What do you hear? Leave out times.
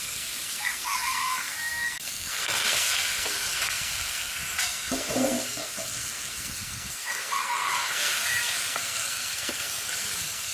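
Mutton frying in hot oil on a flat metal tray, sizzling loudly while a metal slotted spatula stirs and scrapes it, with clicks of the spatula against the pan.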